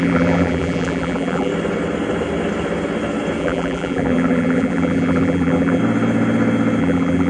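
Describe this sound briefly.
Boxford 190VMC CNC milling machine cutting with a 4 mm drill bit.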